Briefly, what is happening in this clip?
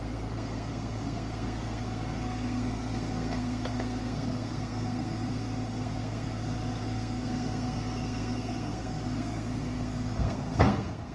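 Diesel engine of a Caterpillar hydraulic excavator running steadily, with a humming tone that swells and fades several times.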